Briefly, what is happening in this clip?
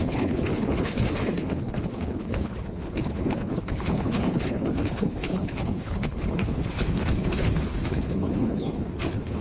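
Bicycle rattling over an uneven road surface, heard through a camera fixed to the bike: irregular clicks and knocks over a steady low rumble of tyres and wind.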